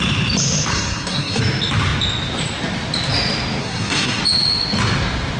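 Basketball bouncing during a game, irregular sharp thuds, mixed with short high-pitched squeaks of sneakers on the court floor.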